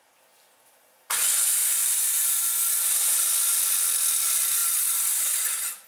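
Makita circular saw running as it is pushed along an aluminum guide track, cutting through a board. It starts abruptly about a second in, runs steadily for about four and a half seconds and stops shortly before the end.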